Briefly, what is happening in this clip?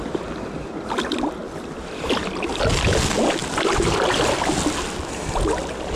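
Water splashing and lapping at close range, with wind gusting on the microphone and scattered small knocks.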